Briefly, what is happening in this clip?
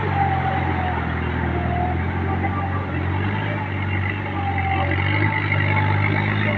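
Compact tractor's diesel engine running steadily under load while its rear rotavator tills wet paddy mud.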